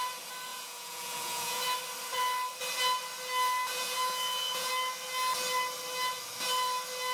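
CNC router spindle running with a steady high whine while its bit carves into a wooden plank, the cutting noise rising and falling as the bit moves through the wood.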